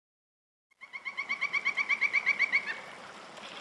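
A bird calling in a rapid run of about fifteen short, high repeated notes that grow louder and stop abruptly, followed by a faint steady rush of running water.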